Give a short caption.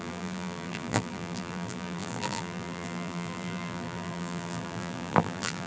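Steady background noise inside a waiting car, broken by scattered sharp clicks and taps.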